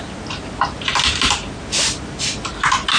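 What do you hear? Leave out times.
Computer keyboard typing and clicking.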